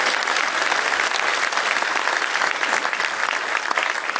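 Audience applauding, a dense clapping of many hands that eases slightly toward the end.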